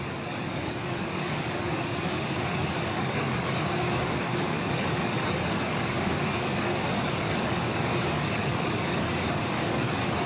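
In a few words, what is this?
car wash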